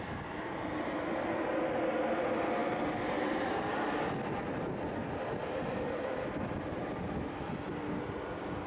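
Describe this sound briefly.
Train running on the track.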